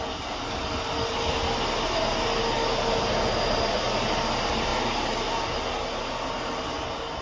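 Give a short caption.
Thermo King refrigeration unit's evaporator fan blowing steadily inside the van's insulated cargo box, over the steady hum of an idling engine.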